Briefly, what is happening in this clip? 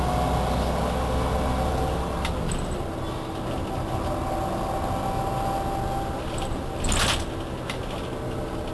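Iveco Urbanway 18 articulated city bus standing at a stop with its engine running.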